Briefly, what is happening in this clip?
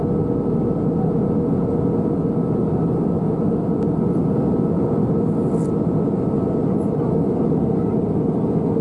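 Steady cabin noise inside an Airbus A320-214 in flight at altitude: the rush of airflow and the drone of its CFM56-5B engines heard through the fuselage, with a steady hum running under it.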